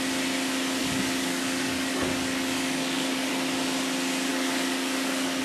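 AVA Smart P60 electric pressure washer running, a steady motor hum under the hiss of its water jet spraying a carpet car mat to blast off mud and loose debris.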